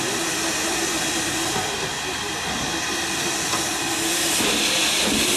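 USATC S160 2-8-0 steam locomotive standing with steam hissing steadily from its front end. The hiss gets louder and brighter about four seconds in.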